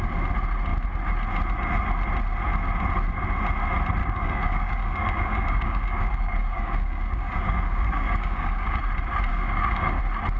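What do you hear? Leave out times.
Steady wind rush over a bicycle-mounted action camera's microphone at descending speed, mixed with road noise, unbroken and loud.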